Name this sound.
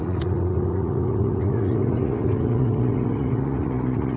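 helicopter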